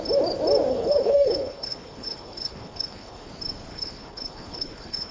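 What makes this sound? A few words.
owl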